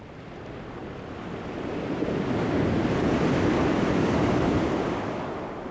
三仙里, Chenggong Township - sound of the waves
Sound of the waves, Helicopter
Zoom H2n MS+XY